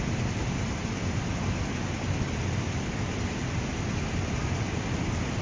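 Steady street ambience: a low rumble of traffic and a soft hiss, with no shots or other distinct events.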